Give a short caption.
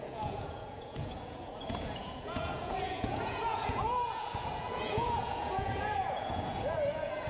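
Basketball game in a gym: a basketball bouncing on the hardwood court, with voices of players, coaches and spectators calling out throughout, echoing in the hall.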